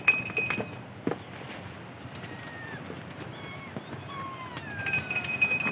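A small metal bell jingling in two short bursts, one near the start and another about five seconds later. Between them a bird gives several short, falling whistled notes.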